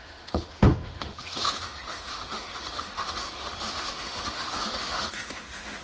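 A plastic water bottle is set down on a wooden table with a single loud knock about a second in, then a wooden paddle pop stick stirs wet concrete mix in a plastic cup, a steady gritty scraping with small ticks that stops about a second before the end.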